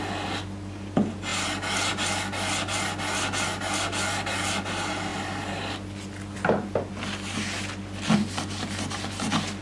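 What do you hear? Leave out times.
Hand-sanding an N690 stainless steel knife blade with abrasive paper wrapped round a flat block.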